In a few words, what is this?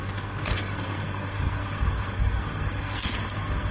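hand wrap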